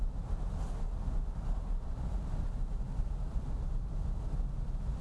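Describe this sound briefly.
Fuel-injected Chrysler 440 cubic-inch (7.2 L) V8 of a 1974 Jensen Interceptor, pulling steadily up a mountain pass with a deep, even throb and no big revving. It is heard inside the cabin, with road and wind noise under it.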